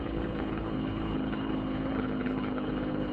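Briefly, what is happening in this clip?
Yamaha RX-King's single-cylinder two-stroke engine running as the motorcycle is ridden, heard from on the bike.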